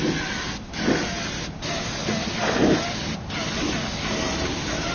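Gravity-feed air spray gun hissing as it sprays blue paint into a corner of a steel body panel. The hiss breaks off briefly three times as the trigger is let go and pulled again.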